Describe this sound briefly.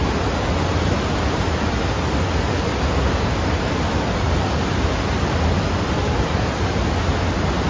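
Water rushing steadily up the ramp of an indoor surf simulator's artificial standing wave, an even, unbroken rush of flowing water and spray.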